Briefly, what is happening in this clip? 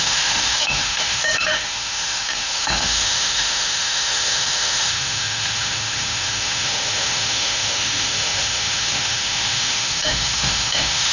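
Chopped onions and tomatoes sizzling in hot oil in an aluminium pressure cooker while they fry until they change colour.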